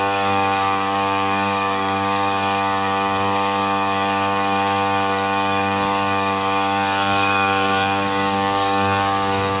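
Two-stroke engine of a motorized backpack mist sprayer running steadily at high revs, blowing insecticide spray over fruit trees. The engine pitch stays constant throughout.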